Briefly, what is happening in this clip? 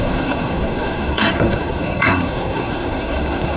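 Wooden spoon stirring sliced carrots, peppers and onions in a saucepan, over a steady sizzle of the cooking liquid boiling down.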